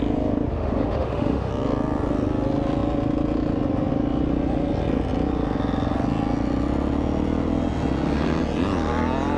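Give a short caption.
Suzuki DR-Z400SM supermoto's single-cylinder four-stroke engine being ridden and revved.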